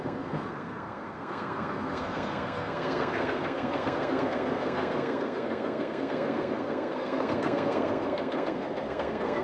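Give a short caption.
Train passing on a heritage line.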